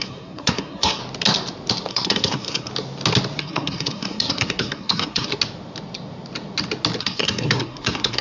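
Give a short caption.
Typing on a computer keyboard: irregular key clicks in quick runs, with short pauses between them.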